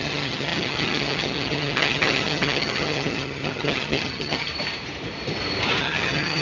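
Train running through a rail yard, heard from aboard: a steady rumble with wheels clattering over rail joints and points. A thin, high wheel squeal comes and goes a few times in the second half.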